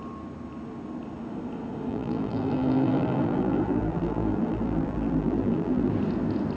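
Passenger train running past on the track. Its rumble builds about two seconds in and then holds steady.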